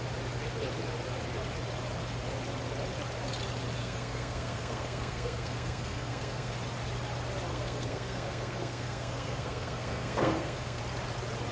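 Water trickling and splashing into live seafood tanks, over a steady low hum, with one sharp knock about ten seconds in.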